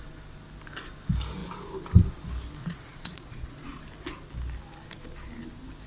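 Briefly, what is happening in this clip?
Freshly mixed homemade white slime being kneaded and pulled by hand on a tabletop: faint, irregular sticky squelches and small crackling pops as the wet mass is squeezed and torn apart.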